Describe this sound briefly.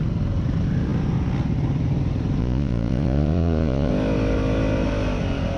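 Yamaha WR250R's single-cylinder four-stroke engine running steadily while riding a dirt trail.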